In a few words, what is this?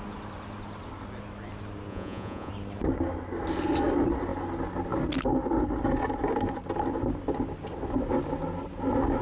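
camera handling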